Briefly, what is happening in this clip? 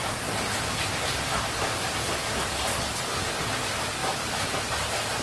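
Torrential rain falling steadily: a dense, even hiss of a heavy downpour, with scattered faint ticks of drops striking close by. The rain is heavy enough that it is taken for a cloudburst.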